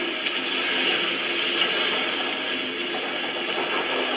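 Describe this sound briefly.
Lightsaber sound board playing the Elder Wand sound font through the hilt's speaker: a steady, whirring hum.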